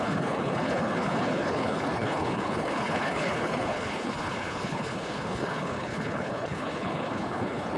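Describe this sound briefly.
Surf breaking and washing up a sandy beach.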